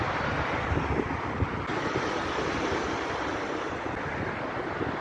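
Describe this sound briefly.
Street traffic noise of cars passing.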